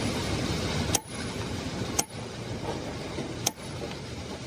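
Hammers striking the steel bearing sleeve on a jaw crusher shaft: sharp metal blows about a second apart, over a steady background hiss.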